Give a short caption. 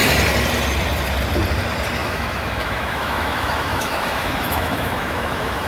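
Busy city street traffic with vehicle engines running steadily.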